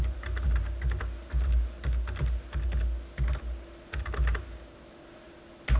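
Typing on a computer keyboard: a quick run of key clicks for about five seconds, then a pause and one single louder keystroke about five and a half seconds in.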